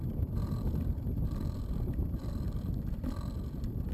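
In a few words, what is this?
bicycle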